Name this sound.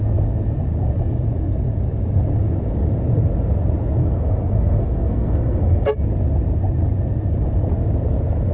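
truck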